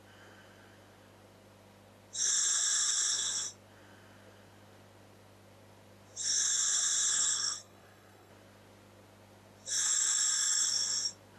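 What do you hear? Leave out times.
Slow, regular breathing through a scuba regulator fitted to a Dräger full-face mask.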